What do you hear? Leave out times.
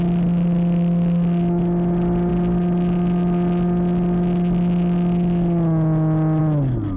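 Model airplane's motor and propeller, recorded from the onboard camera with wind rush. It holds a steady drone.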